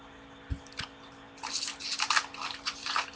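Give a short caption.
Plastic wrapper of a baseball card pack crinkling and tearing as it is pulled open by hand.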